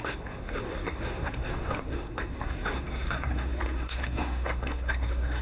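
Close-miked chewing of a mouthful of curry rice, with small wet mouth sounds and light clicks of a spoon against the dish; one sharper click about four seconds in.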